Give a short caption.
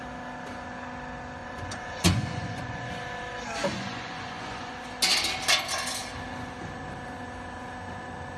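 Cable tray roll forming machine running with a steady hum.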